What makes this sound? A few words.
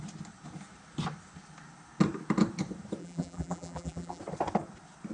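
screwdriver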